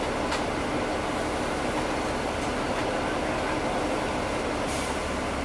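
Cabin sound at the rear of a 2009 NABI 40-SFW transit bus: its Caterpillar C13 diesel engine running with the engine cooling fans on, a steady drone. A short click comes about half a second in and a brief hiss near the end.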